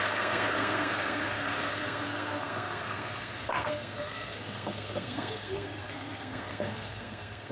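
White wine poured into a hot skillet of oil, garlic and tomato paste, hissing and sizzling loudly as it hits the fat, the sizzle slowly dying down as the wine deglazes the pan. A wooden spoon stirs and scrapes the bottom, with a single sharp knock a little under three and a half seconds in.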